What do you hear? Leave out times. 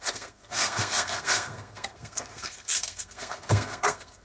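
Rustling and scraping of a waterproof fabric dry bag and its card tags being handled and slid across a tabletop.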